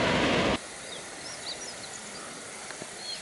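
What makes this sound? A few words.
outdoor ambience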